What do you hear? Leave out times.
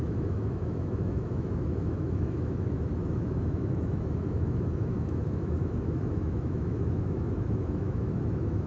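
Cabin noise of a jet airliner in flight: a steady low rumble heard from inside the passenger cabin.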